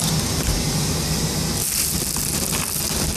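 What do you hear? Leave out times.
Crinkling and rustling of a meal-kit box's foil bubble-insulation liner, plastic-wrapped packs and cardboard being handled, in several short bursts.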